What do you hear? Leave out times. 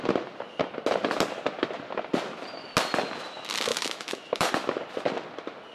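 Fireworks and firecrackers going off, with irregular sharp bangs and runs of rapid crackling pops, and a few faint falling whistles.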